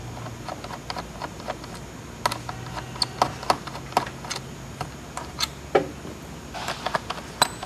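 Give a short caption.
Irregular small clicks and taps of a screwdriver and fingers working small screws out of a bracket inside a Panasonic Toughbook CF-30 laptop, over a faint steady hum.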